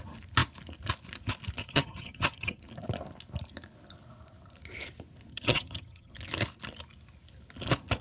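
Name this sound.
chewing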